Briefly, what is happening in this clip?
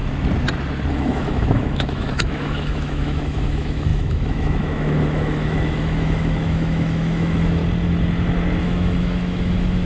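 100cc motorcycle engine running at a steady riding speed.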